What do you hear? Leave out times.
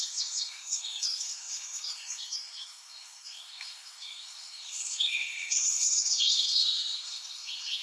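Several songbirds singing in a forest.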